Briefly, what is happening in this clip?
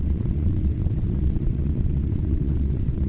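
Boeing 737-800 climbing out after takeoff, heard inside the passenger cabin: a steady, loud low rumble of its CFM56 engines and airflow.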